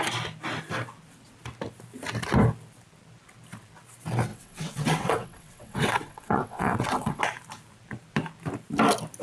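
Shiny trading-card pack wrapper crinkling and rustling in the hands and against a wooden table in irregular short bursts, with one sharper knock about two and a half seconds in.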